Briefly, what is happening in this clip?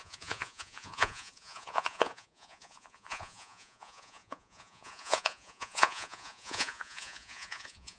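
A few light clicks.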